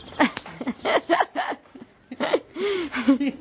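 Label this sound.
laughter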